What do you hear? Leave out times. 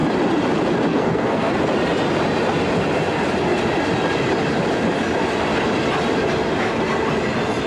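Freight train cars (covered hoppers, tank cars and boxcars) rolling past.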